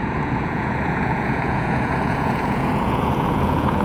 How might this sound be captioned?
Soundscapes > Urban
voice 15 14-11-2025 car
Car, CarInTampere, vehicle